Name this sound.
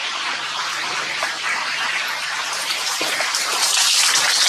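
dry leaves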